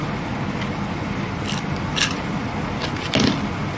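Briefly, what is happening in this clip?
Small plastic parts of a lamp foot switch being handled and fitted together.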